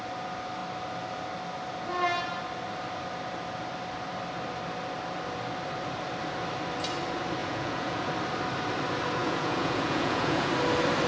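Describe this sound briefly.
Electric locomotives at a station.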